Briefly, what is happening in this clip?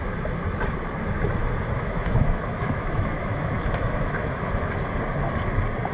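Wind rumbling on the microphone over a steady rush of water from a shallow rocky river, with scattered faint clicks.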